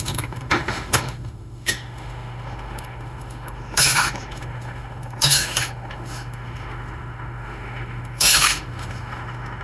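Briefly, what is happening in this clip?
Metal fork and slotted spoon clanking and scraping against a stainless steel skillet as penne is stirred into tomato sauce, with several sharp clanks over a steady low hum.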